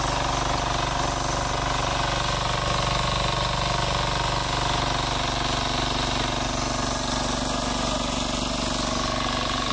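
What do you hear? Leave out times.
Single-cylinder four-stroke diesel engine (KAMA) of a power weeder running steadily under load while its tines till the soil.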